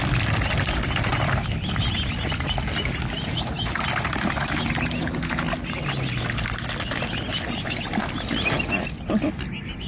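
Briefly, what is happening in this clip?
Mute swans and cygnets crowding to feed from a hand: water splashing and bills pecking.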